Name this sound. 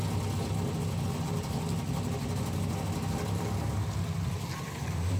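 car engine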